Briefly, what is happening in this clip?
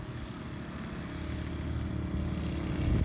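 The .90 Magnum four-stroke glow engine of a Great Planes Little Toni RC plane running at low throttle, growing steadily louder as the plane comes in low over the field.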